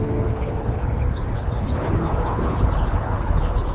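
Small bird chirping in short groups of quick, high chirps over a low steady rumble, with a soft held chord fading out about a second in.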